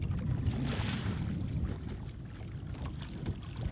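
Wind buffeting the microphone on a small boat: a low, uneven rumble with water moving around the hull, and a brief hissing rush about half a second in.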